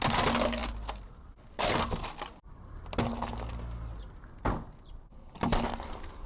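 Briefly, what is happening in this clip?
A car tyre crushing objects one after another. First a quick run of sharp pops as a row of modelling balloons bursts under the wheel. After a near-silent stretch, a loud run of crunching and bursting with hissing spray as aluminium drinks cans split and spray fizzy drink under the tyre.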